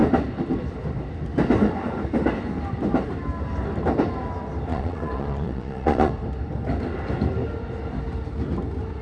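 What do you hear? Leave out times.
Keihin-Tohoku line electric commuter train running, heard from inside the car.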